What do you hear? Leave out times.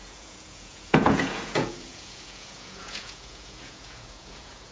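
Kitchen handling sounds around an electric waffle maker with batter cooking in it.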